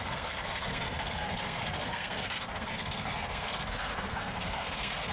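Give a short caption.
Bulleid 'Battle of Britain' class light pacific steam locomotive 34067 Tangmere working hard as it hauls its train past.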